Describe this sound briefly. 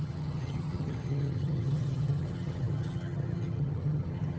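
A large vehicle's engine running nearby, a steady low hum that steps up and down in pitch several times, over street traffic and a few indistinct voices.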